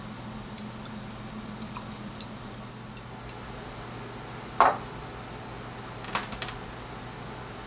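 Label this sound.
salt shaker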